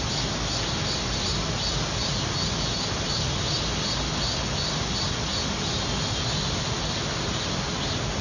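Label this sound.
insects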